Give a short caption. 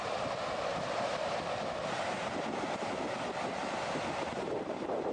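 Steady rushing noise of a flash flood of mud and debris surging past, mixed with wind buffeting the phone's microphone.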